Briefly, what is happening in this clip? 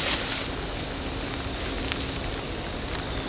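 Night-time ambience: a steady, high insect chorus of crickets over a soft even hiss.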